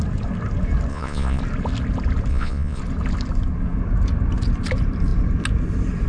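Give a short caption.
Bass boat's electric trolling motor humming steadily.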